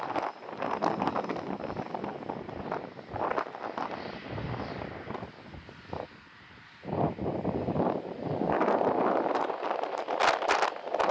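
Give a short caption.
Boeing 757 jet engines running with the exhaust pointed towards the microphone, the jet blast buffeting it in rough, crackling gusts.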